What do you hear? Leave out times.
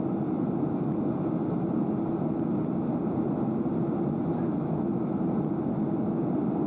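Steady cabin noise inside a Boeing 737-800 in flight: an even, low rumble of the jet engines and air rushing past the fuselage, unchanging throughout.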